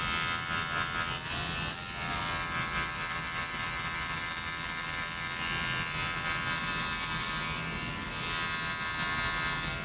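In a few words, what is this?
hair clipper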